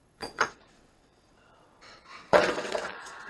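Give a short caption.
Metal parts knocking on a workbench: two light clicks.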